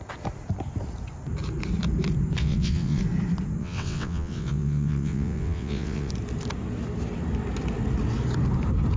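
Paper backing of a vinyl decal crinkling and crackling in the hands as it is handled and peeled, in irregular sharp clicks, over a low steady hum that comes in about one and a half seconds in.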